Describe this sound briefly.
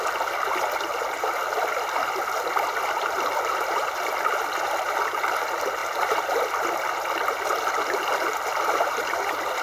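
Shallow river running over stones in a steady, even babble.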